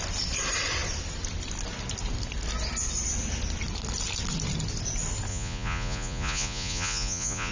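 Water splashing and dripping onto wet potting soil in a plastic pot as a newly planted money plant is watered.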